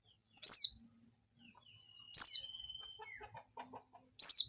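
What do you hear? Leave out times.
Female white-eye (pleci) calling.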